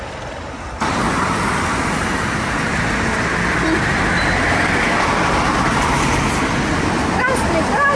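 Road traffic on a wet multi-lane street: an even rush of cars and tyres that starts suddenly about half a second in and swells around the middle as vehicles pass close by. A brief voice is heard near the end.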